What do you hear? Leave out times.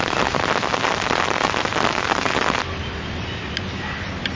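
Rain falling, a steady hiss with many sharp ticks of single drops.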